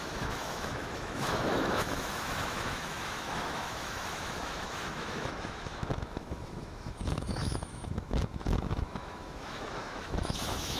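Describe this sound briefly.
Single-cylinder two-stroke WSK motorcycle engine running while riding, under heavy wind noise on the microphone.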